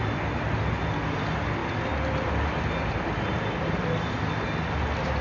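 Steady outdoor background noise with an uneven low rumble, such as wind on the microphone or distant traffic.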